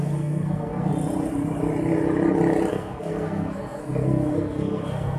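Street traffic: motor vehicles running past with engine hum, swelling about one and a half to two and a half seconds in.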